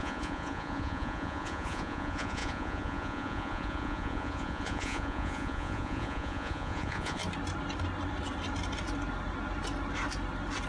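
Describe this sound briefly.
Steady low drone of a car engine idling, heard inside the cabin.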